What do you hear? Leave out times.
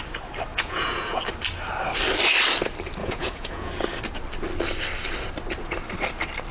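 Close-miked eating of beef noodle soup: wet chewing and lip-smacking clicks throughout.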